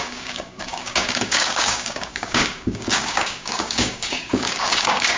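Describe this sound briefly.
Cardboard trading-card box being opened and its wrapped card packs pulled out and handled: a dense, irregular run of crinkling, rustling and clicking.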